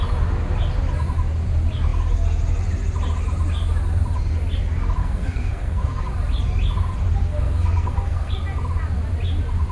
Hutoushan Park - Birdsong
Birdsong, Sony PCM D50 + Soundman OKM II